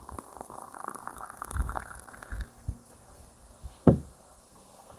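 Hot water poured from a thermos into a yerba mate gourd, the pitch of the filling rising steadily until the pour stops about halfway through. Then a single knock as the thermos is set down on the wooden deck.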